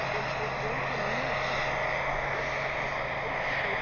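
Gas turbine of a large radio-controlled Bell 412 scale model helicopter, a Jakadofsky Pro 5000, running steadily in flight. It makes an even high whine over the rotor noise.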